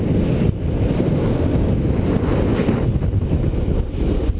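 Wind buffeting the microphone of a helmet-mounted camera during a downhill snowboard run: a loud, steady low rumble that eases off a little near the end.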